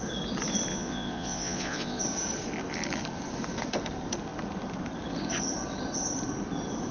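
Rainforest ambience: a chorus of short, high-pitched chirps repeating at two alternating pitches over a steady faint whine, with scattered light clicks and one sharp click about three and a half seconds in.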